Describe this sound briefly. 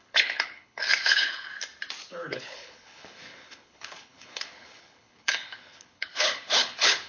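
Aluminium secondary clutch sheaves of an ATV's CVT clinking, scraping and rubbing against the shaft and helix as they are worked into place by hand, in irregular bursts.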